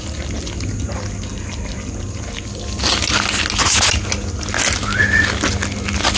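Crackling and scuffing from about three seconds in as a puppy moves over gritty ground, with one short, high puppy whimper near the end. A low steady hum sits under the first few seconds.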